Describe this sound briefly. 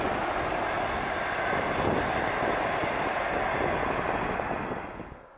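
V/Line N-class diesel-electric locomotive N451 and its passenger carriages running past, a steady rush of wheels on rail with clickety-clack.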